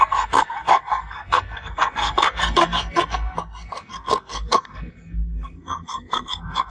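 Pointed metal tweezers scraping and scratching along the edge of a Redmi Note 7 Pro's middle frame, in a quick, irregular run of short scrapes with a brief pause a little past four and a half seconds in.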